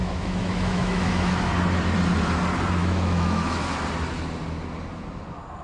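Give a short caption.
Diesel trains passing on the line.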